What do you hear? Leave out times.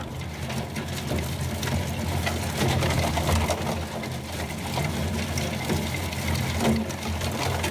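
Industrial shaft shredder crushing fittings: a steady low motor hum under continual cracking and crunching as the cutter shafts bite through the rings.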